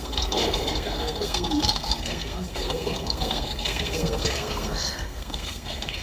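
A metal shopping cart rolling along a store aisle, its wheels giving a low rumble and irregular light rattles, with a faint voice in the background.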